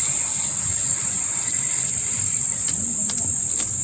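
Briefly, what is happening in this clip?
Steady high-pitched chorus of insects shrilling from the pondside vegetation.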